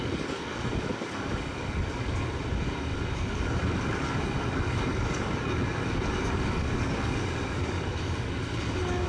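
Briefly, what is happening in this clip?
Container flat wagons of a long intermodal freight train rolling past on electrified track, a steady loud rumble and clatter of wheels on rail.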